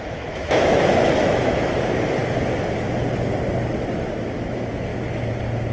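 Sea waves washing against the shore rocks, with a sudden loud rush of water about half a second in that slowly dies away. A steady low hum runs underneath from about one and a half seconds in.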